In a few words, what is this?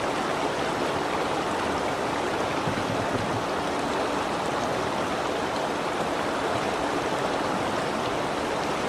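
river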